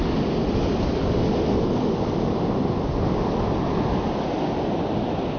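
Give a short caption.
Surf washing onto a sandy beach, with wind buffeting the microphone.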